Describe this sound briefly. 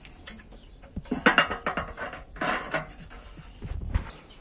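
Toyama walk-behind tractor's four-stroke petrol engine being pull-started.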